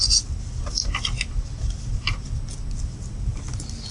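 Sheet of notebook paper being slid and handled by hand on a desk: a few faint rustles and scrapes, the loudest at the start and a small tap about a second in, over a steady low hum.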